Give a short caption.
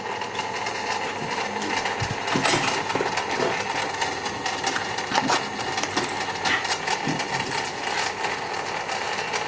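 Bubble machine's small electric motor and fan running steadily, with many irregular sharp clicks over it.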